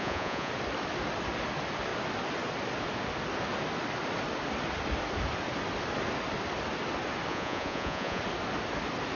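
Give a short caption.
Shallow mountain stream rushing over rocks in a riffle: a steady, even water noise.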